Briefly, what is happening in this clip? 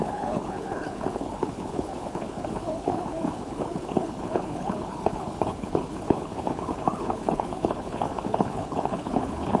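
A group of people running, their quick, overlapping footsteps getting louder as they come closer.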